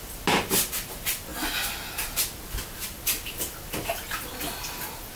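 Hands being washed at a kitchen sink: splashing water with irregular clicks and knocks, the sharpest about half a second in.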